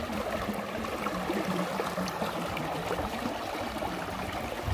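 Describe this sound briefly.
Shallow muddy water splashing and rushing steadily around hands, legs and a bamboo pole as fish are gathered from a bamboo-and-net trap.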